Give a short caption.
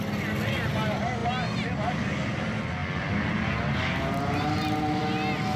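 Several race car engines running around a dirt track together, their pitch rising and falling as the cars speed up, slow and pass.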